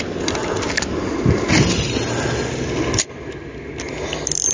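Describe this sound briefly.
Fishing reel being cranked, its gears clicking and whirring in irregular spurts.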